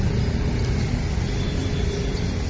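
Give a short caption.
Outdoor roadside ambience: a steady low rumble of passing vehicle traffic.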